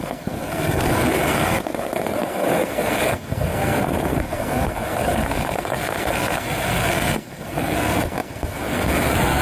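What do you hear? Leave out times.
Aerial fireworks display: shells bursting in a rapid series of sharp bangs, with crackle and rumble between them.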